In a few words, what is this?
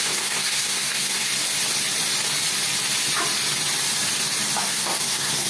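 frying prawns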